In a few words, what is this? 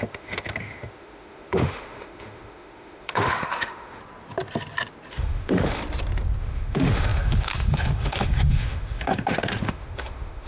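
hatchet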